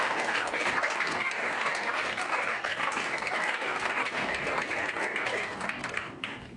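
Audience applauding, many hands clapping together; the applause thins out and dies away near the end.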